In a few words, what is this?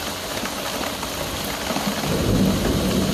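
thunderstorm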